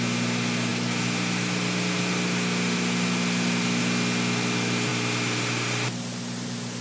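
Steady tape hiss with a low mains hum and a faint high whine from an old film soundtrack. The hiss thins about six seconds in as the sound starts to fade.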